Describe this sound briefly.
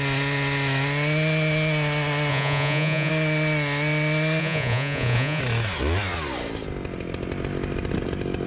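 Brand-new Stihl MS 881 Magnum, a 121.6 cc two-stroke chainsaw, cutting through a red oak log at full throttle with a .404 chain.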